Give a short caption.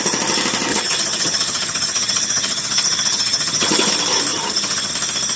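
Hydraulic breaker hammer on a John Deere compact excavator pounding on concrete, breaking it up. The hammering is fast and steady, with a high ringing edge.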